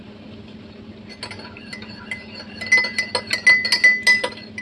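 A metal spoon stirring milk in a ceramic mug, clinking rapidly against the sides with a ringing tone. The clinks start about one and a half seconds in, come about five a second, and are loudest in the second half.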